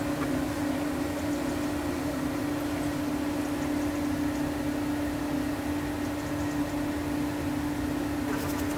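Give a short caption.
Steady, unbroken hum of a bathroom extractor fan running, one constant pitch with fainter tones above it.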